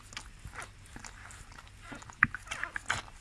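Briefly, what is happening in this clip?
Scottish terrier dam licking and chewing over her newborn puppy: quiet, irregular clicks and smacks of a dog's mouth.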